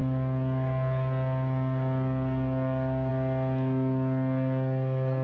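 A ship's horn sounding one long, steady blast at a single low pitch, as a ship departs.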